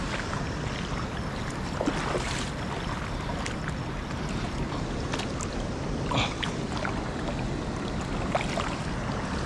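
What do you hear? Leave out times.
Steady rush of shallow moving water, with a few small splashes and knocks now and then as someone wades through it.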